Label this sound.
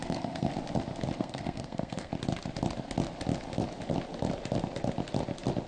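tapping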